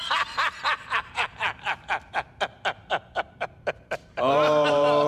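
A rapid, rhythmic snickering laugh, about five short breathy bursts a second, fading over about four seconds. It then gives way to a long drawn-out vocal sound that slowly falls in pitch.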